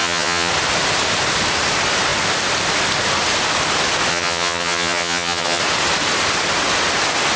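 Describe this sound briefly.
Heavy rain falling steadily on forest foliage, a dense, even hiss that holds at one level throughout.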